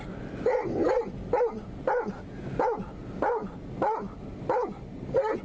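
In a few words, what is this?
dog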